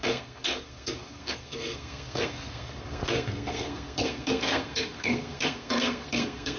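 Metal spatula scraping and knocking against a wok about two to three times a second as chopped onion and meat are stir-fried in oil, with a light sizzle underneath. The strokes pause briefly a little past one and a half seconds in.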